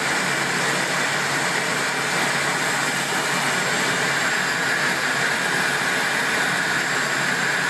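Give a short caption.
Steady cockpit noise inside a two-seat Eurofighter Typhoon in flight: an even, hissing rush of its twin Eurojet EJ200 turbofans and the airflow around the canopy, with no change in pitch or level.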